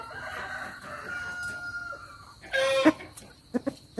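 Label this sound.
chicken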